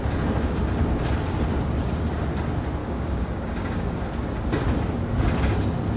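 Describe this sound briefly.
Steady low engine and road rumble inside a city bus as it pulls in to a stop.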